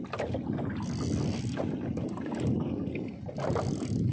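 Wind rumbling on the microphone over water moving around a small wooden fishing boat, with a short hiss about a second in.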